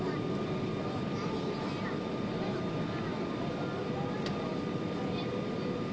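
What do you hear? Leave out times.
Boeing 777-200 passenger cabin noise on descent: the steady rush of engines and airflow with a thin steady whine.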